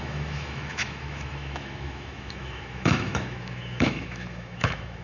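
A basketball bouncing on a concrete court: a faint bounce about a second in, then three loud bounces roughly a second apart in the second half, over a faint steady low hum.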